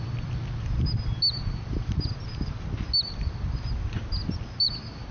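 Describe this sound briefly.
Columbian ground squirrel alarm chirps.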